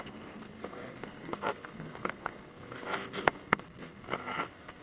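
Automatic wire strippers being handled as a thin wire is set in their jaws: a few short rustles and two sharp clicks about three and a half seconds in, over a steady background hiss.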